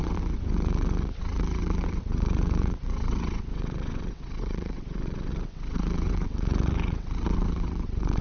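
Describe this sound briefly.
A domestic cat purring close to the microphone: a steady low rumble that swells and dips in an even rhythm with each breath in and out.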